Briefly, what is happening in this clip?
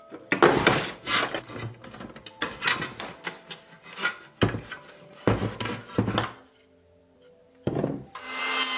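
Metal bar clamps being handled and loosened give several sharp clicks and knocks.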